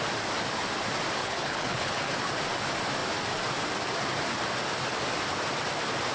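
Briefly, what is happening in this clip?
Waterfall cascading down over rocks, a steady, even rush of falling and splashing water.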